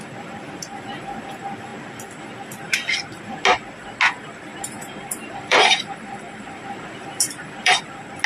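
Metal spoon and fork clinking and scraping against a ceramic plate while eating, a series of irregularly spaced sharp clicks, most of them from about two seconds in.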